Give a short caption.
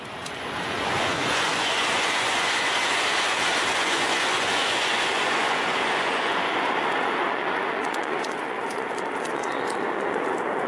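Tohoku Shinkansen high-speed trains.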